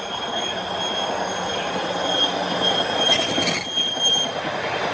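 A pickup truck drives past: tyre and engine noise that swells to its loudest a little past the middle, then eases off. Faint steady high-pitched tones sound throughout.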